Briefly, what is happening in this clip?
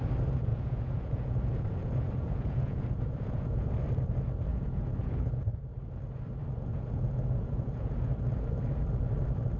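Wind rushing over the microphone of a camera on a bicycle coasting fast downhill on a paved mountain road: a loud, steady low rumble.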